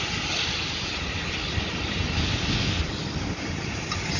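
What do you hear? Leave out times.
Food sizzling in a large aluminium pot while a metal spoon stirs it, with scrapes and clinks of the spoon against the pot.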